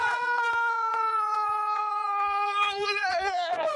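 A person's long, high wail, held for about three and a half seconds and sinking slowly in pitch, like mock crying, with a few short clicks under it.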